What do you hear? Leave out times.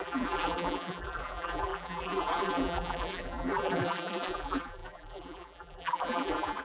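Someone wading in a shallow stream.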